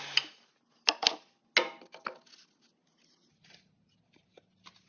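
Spruce pieces of a castle joint knocking and clicking against each other as they are fitted together by hand: a cluster of sharp wooden knocks over the first two and a half seconds, then a few faint taps.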